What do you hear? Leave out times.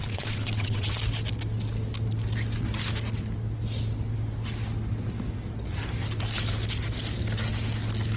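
Crackling, tearing rustles of pechay (bok choy) leaves and dry grass mulch being handled and cut with secateurs, with scattered sharp clicks, over a steady low hum.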